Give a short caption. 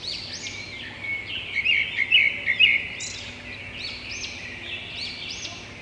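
Small birds chirping.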